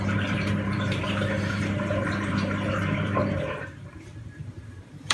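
Beko WMB81221LS washing machine in test mode, running water through the machine with a steady electrical hum and the sound of water, while the drum stays still because its motor has failed. The hum and water stop about three and a half seconds in, and a single sharp click follows near the end.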